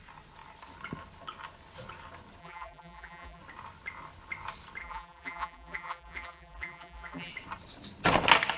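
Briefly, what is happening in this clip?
Petrol dripping and splashing from a fuel line just disconnected from the fuel filter under a 2002 Ford Fiesta, with small clicks and clinks of the plastic fuel-line fittings being handled.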